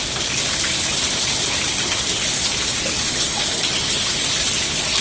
Swindale, UK - waterfall (cave)
recorded inside a small "cave" next to waterfalls on Swindale Beck. Zoom H2n.
North West England, England, United Kingdom, 5 May, 16:44